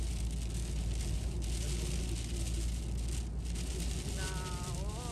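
Heavy rain hitting a car's windshield, with the wipers sweeping across it, over the steady low rumble of road and engine noise inside the moving car.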